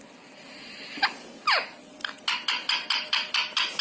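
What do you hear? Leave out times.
Indian ringneck parrot calling.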